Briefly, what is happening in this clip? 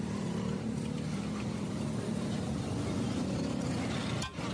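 Steady low rumble of a running engine or machine motor.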